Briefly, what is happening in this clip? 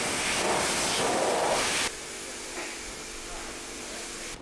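Pressure washer spraying a water jet onto a mud-caked off-road truck.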